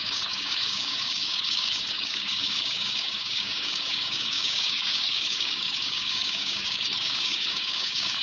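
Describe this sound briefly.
Tandoori chicken pieces sizzling steadily in oil and marinade in an aluminium degchi while they are turned with metal tongs.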